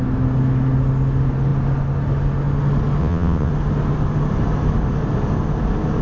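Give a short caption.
BMW 118i's engine running at speed on track, heard from inside the cabin over road and wind noise.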